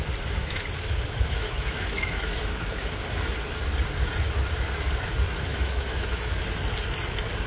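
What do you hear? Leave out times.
Wind buffeting the microphone of a camera moving along a trail, a steady rough low rumble with a few faint ticks over it.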